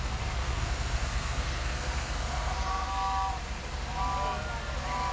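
Large vehicle engine running close by with a steady low rumble, with a few short high horn toots over it: one held about a second, then two brief ones near the end.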